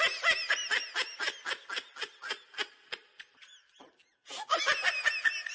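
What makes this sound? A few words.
laughter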